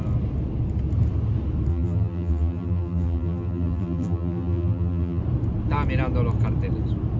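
Steady low rumble of road and engine noise inside a moving car's cabin. A brief vocal sound comes about six seconds in.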